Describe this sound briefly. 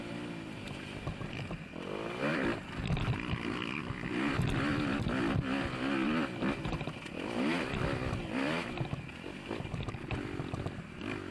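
Motocross bike engine revving hard and easing off again and again as it is ridden over a dirt track, heard from a camera mounted on the bike, with several sharp knocks along the way.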